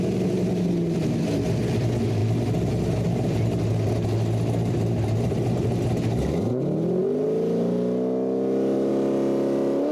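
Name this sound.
car engine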